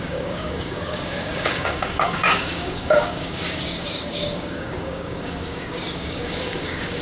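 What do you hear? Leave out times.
Cooking utensils and dishes clinking and knocking as food is handled.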